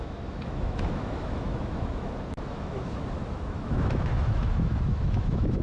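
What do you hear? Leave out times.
City street ambience: a steady hum of traffic and the city.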